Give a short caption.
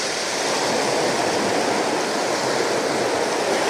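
Small sea waves breaking over rocks and washing up a shingle beach.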